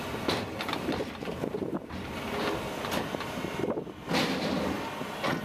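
Diesel engine of a track-work excavator with a grapple running steadily, with a series of sharp knocks over it; the loudest knock comes about two thirds of the way through.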